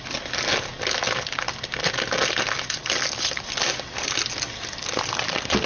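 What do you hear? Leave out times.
Plastic Jin Ramen noodle packets crinkling and rustling over and over as they are torn open and handled.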